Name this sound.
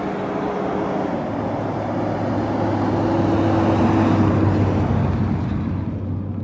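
vehicle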